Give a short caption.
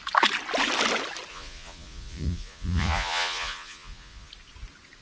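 Water splashing as a man wades and throws a cast net, the weighted net landing on the water with a spatter of splashes.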